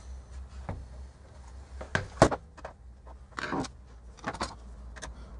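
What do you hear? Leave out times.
Handling noise from the opened metal chassis of a Racal-Dana 1991 universal counter: scattered clicks and knocks as it is tilted, set down on a cutting mat and its front panel worked loose.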